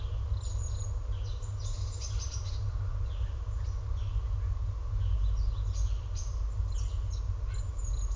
Abandoned woodpeckers house on Jung-do 딱따구리의 빈집 (中島)
...a cavity in a tree in a remnant wood, well formed entrance and deep recess...possibly a woodpecker's nest, now abandoned...low enough to the ground to be accessible...just after dawn on Jung-do and already the sounds of nearby construction work become audible...story of rapid urban expansion...
강원, 대한민국, 7 October 2019